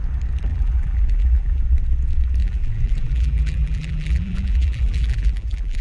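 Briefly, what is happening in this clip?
Lifted Chevrolet Avalanche's V8 engine, through a Dynomax Bullet muffler, pulling through deep snow, its pitch rising a few times as it is revved. Heavy wind rumble on the camera microphone and crackle of snow thrown by the tyres run along with it.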